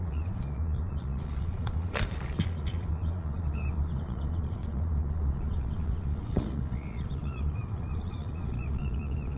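A golf wedge strikes a golf ball with one sharp, loud click about one and a half seconds in, followed by a fainter knock just after and another a few seconds later. Birds chirp in quick runs of short calls through the second half.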